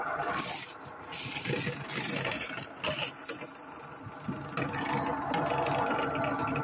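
Nicem cutlery polishing machine running with a steady mechanical hum, its drum of granular polishing media churning. Forks and spoons clink and rattle as they are tipped in and slide down the feed chute.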